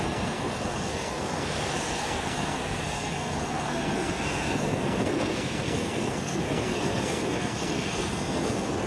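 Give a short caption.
A Boeing 737-800's twin CFM56-7B turbofan engines run steadily as the jet rolls slowly along the runway. The sound is a constant jet roar with a faint whine above it that wavers a little in pitch.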